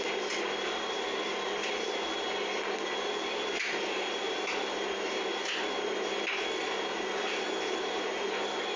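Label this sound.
cat claws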